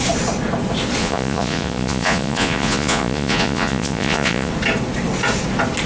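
Scattered light clicks, taps and shuffles over a steady room hum: a classroom of students quietly copying notes at their desks.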